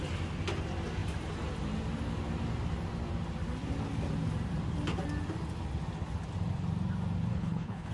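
Road traffic: motor vehicle engines running with a steady low rumble, with a few sharp clicks.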